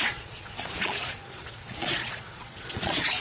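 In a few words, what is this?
water splashing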